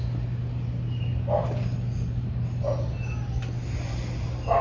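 A dog barking: several short barks spaced a second or more apart, with a double bark near the end, over a steady low hum.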